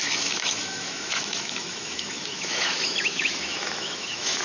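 Steady high-pitched drone of insects, with a few sharp clicks of handling in the first second and a half and faint short chirps about three seconds in.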